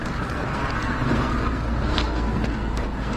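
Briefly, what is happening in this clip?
Santa Cruz Bronson full-suspension mountain bike ridden along a dirt trail.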